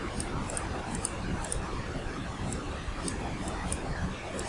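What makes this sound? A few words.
computer mouse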